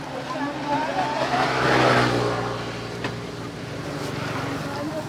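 A motor vehicle passing by, its engine and road noise swelling to a peak about halfway through and then fading away.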